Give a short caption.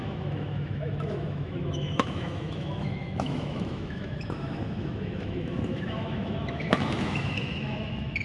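Badminton rackets hitting a shuttlecock in doubles rallies: sharp hits at irregular intervals, with voices in the background.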